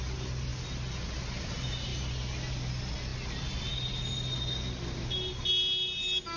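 Motor vehicles running on a flooded street, a steady low engine rumble, with a vehicle horn honking briefly near the end.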